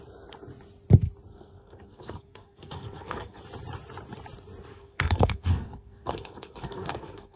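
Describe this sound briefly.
Things being handled and rummaged close to the microphone: irregular clicking, tapping and rustling, with a few sharper knocks. A faint steady hum sits underneath.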